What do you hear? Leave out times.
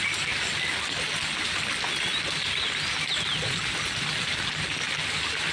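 Steady rain falling on the ground and puddles, an even hiss throughout.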